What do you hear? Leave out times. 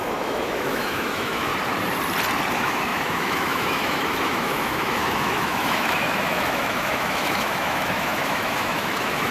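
Steady rush of a fast-flowing mountain river running over and around rocks.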